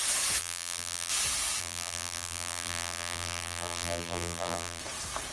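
Ground masala gravy sizzling in hot butter and oil in a stainless steel kadhai while a spatula stirs it. The sizzle gradually dies down as the wet paste spreads through the pan, with a few spatula scrapes against the pan a little past the middle.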